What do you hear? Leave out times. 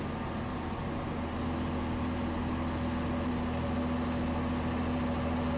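1967 M35A2 army cargo truck's multifuel diesel engine running steadily under way, heard from inside the cab.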